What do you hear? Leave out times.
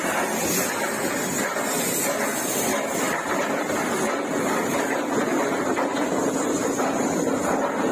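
Loud, steady rumbling and grinding of a large passenger ferry's hull sliding down the slipway over its timber supports during launching.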